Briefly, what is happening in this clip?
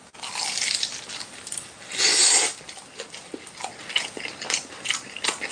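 Close-up eating sounds of a pan-fried dumpling: crisp crunching bites and wet chewing.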